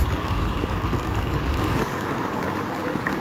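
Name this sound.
rain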